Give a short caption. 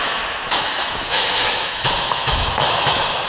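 Footsteps and gear movement of a player walking into a large empty hall.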